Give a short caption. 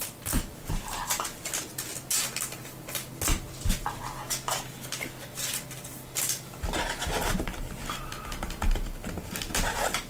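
Trading cards and packs being handled: faint, irregular clicks and rustles, a few sharper snaps among them.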